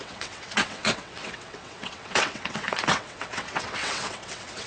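Clear plastic wrapping film crinkling and crackling as hands tear it open, with several sharp crackles, the loudest about a second in and again about two and a half seconds in.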